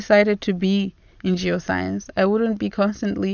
in the grounds of Tusimpe Mission, Binga - i am a black woman geo-scientist..
Binga, Zimbabwe, 31 July 2016